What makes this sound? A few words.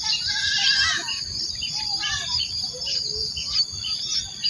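birds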